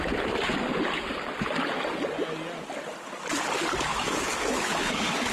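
Sea water washing and churning against the rocky shoreline. It eases for about a second around the middle, then surges back abruptly.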